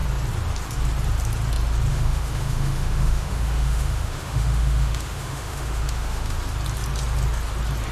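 Steady rain falling, with scattered drop ticks over a continuous low rumble.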